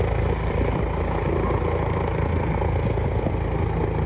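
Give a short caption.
Police helicopter flying in low and descending to land, its rotors and turbine making a loud, steady beating noise.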